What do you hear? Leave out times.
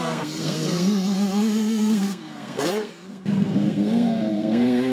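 Two-stroke motocross bike engines revving, the pitch climbing and falling with the throttle. The sound breaks off abruptly several times.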